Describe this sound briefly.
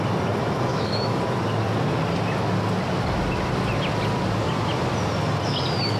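Birds chirping and singing, many short quick calls scattered throughout, over a steady background hiss.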